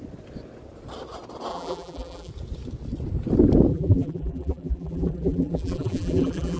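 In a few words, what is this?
wind and gravel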